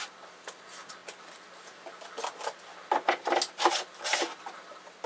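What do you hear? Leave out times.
Metal drywall hand tools clattering, knocking and scraping as they are put into a 3/4-inch poplar plywood toolbox and its plastic pull-out tubs, in many short, irregular knocks with a few quieter stretches.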